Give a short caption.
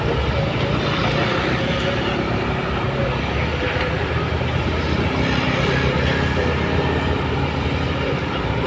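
Diesel engines of a Kobelco hydraulic excavator and a crawler bulldozer working earth at a distance, a steady low engine drone.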